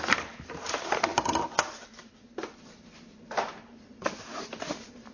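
Cardboard box and plastic packaging rustling and crinkling as the contents are lifted out by hand, followed by a few sharp knocks and taps as items are handled and set down.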